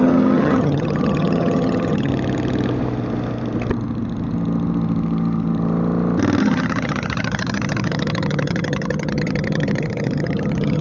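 Honda Magna V-four engine pulling away under throttle, its note rising and then dropping back at gear changes, steadier while cruising, and climbing again near the end. Wind noise on the microphone comes in loudly about six and a half seconds in.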